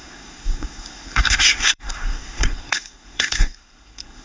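Shotguns firing a ragged series of sharp shots in quick succession from several hunters, a cluster of cracks about one and a half seconds in followed by four more single shots over the next two seconds.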